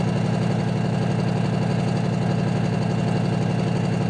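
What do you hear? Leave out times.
Type 90 tank's V10 two-stroke turbodiesel engine idling steadily.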